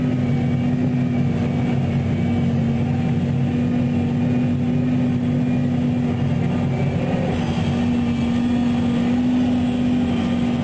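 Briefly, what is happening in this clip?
John Deere 8530 tractor's six-cylinder diesel working under load, pulling a five-shank subsoiler.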